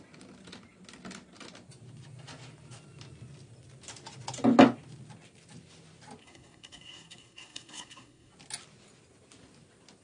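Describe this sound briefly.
Metal wire mesh being handled, rolled around a large fish and folded on a wooden table: scattered light clicks, taps and rustles, with one much louder thump late on.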